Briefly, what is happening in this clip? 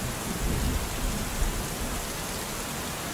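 Steady rain hissing, with thunder rumbling several times.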